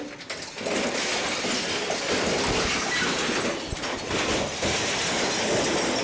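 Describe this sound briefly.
A bulldozer demolishing a house: loud crashing and clattering of breaking walls and falling rubble, with many sharp knocks.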